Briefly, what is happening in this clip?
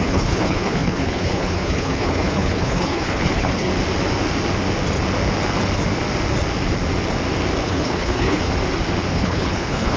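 Paramotor engine and caged propeller running steadily at cruise power in flight, a constant drone under a steady rushing noise.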